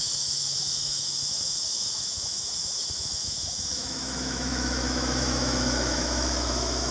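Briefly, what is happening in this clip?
Steady chorus of insects.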